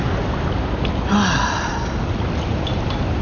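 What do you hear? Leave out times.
Steady rush of fast, churning river water, with wind on the microphone.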